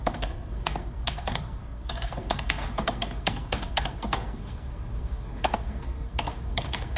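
Typing on a computer keyboard: quick irregular runs of soft key clicks, broken by short pauses, the longest a little after the middle.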